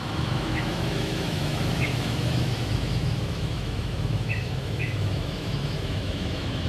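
Steady low outdoor hum with about four short, faint bird chirps spread through it, and a sharp click near the end.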